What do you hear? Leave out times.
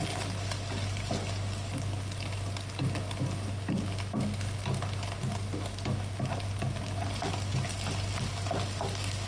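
Sausage slices, ham and onions frying in a nonstick pan, with a wooden spatula clicking and scraping against the pan as it stirs.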